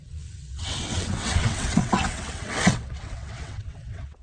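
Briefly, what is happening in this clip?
Handling noise.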